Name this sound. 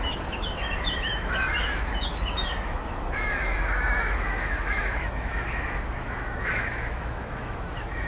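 rook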